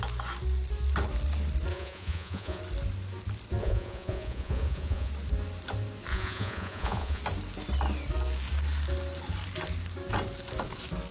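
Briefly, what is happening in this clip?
Vegetable pancakes sizzling steadily in oil in a nonstick multi-well pan. A wooden spatula scrapes and taps against the pan now and then as the pancakes are pressed and checked.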